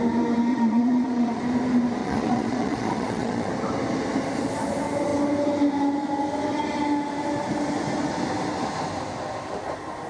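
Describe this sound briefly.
Greater Anglia electric multiple unit moving off along the platform, its traction motors whining in held tones that step up in pitch over the rumble of the train.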